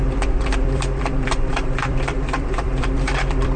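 Tarot cards being shuffled by hand: an irregular run of light clicks and snaps of card edges, several a second, over a low steady background hum.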